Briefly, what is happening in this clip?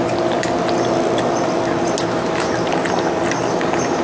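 A domestic cat chewing wet cat food: irregular soft clicks from its mouth, over a steady faint hum.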